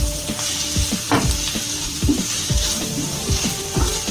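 Mixed vegetables sizzling in oil in a nonstick kadai while a spatula stirs them. The spatula scrapes and knocks irregularly against the pan, with one louder knock about a second in.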